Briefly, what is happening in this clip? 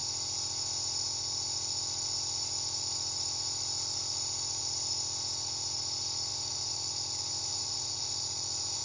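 Home compressor nebulizer running steadily through its face mask: a constant low motor hum under a high hiss of air and medicine mist.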